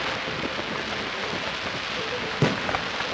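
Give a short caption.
Fireworks display.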